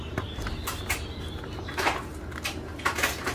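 Short clicks and rustles of a speedometer circuit board and metal tweezers being handled on a workbench, the loudest about two seconds in and a cluster near the end, over a low steady hum.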